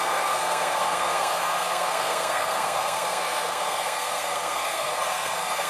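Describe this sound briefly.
Electric hair dryers blowing steadily: first a quieter rush of air.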